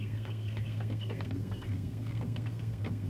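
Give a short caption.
Small birds chirping: many short, quick falling chirps scattered throughout, over a steady low hum.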